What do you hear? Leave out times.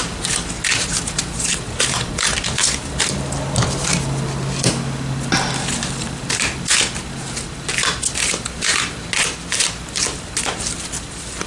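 A deck of tarot cards being shuffled by hand.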